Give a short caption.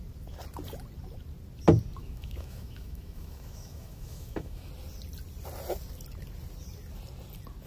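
Kayak drifting, with small water slaps and knocks against its hull over a low steady rumble.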